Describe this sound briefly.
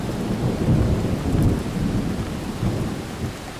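Thunderstorm: steady rain growing gradually louder.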